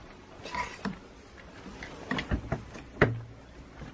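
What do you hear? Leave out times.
Scattered clicks and knocks as hands press the push-button and work the panel of a Eurostar train's passenger door, which stays locked with no power.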